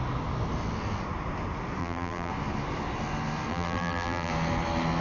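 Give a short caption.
City road traffic heard from a moving bicycle: a steady rush of road noise. Motor vehicles pass in the lanes alongside.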